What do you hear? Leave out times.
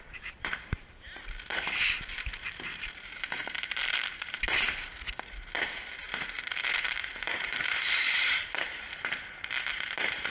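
Aerial fireworks going off: many sharp, irregularly spaced bangs with crackling between them.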